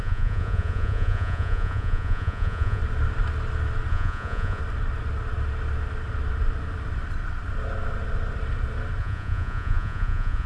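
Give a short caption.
Motorcycle riding slowly on a gravel track: a steady low engine rumble with wind on the microphone.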